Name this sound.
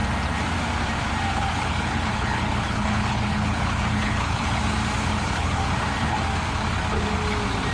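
construction machinery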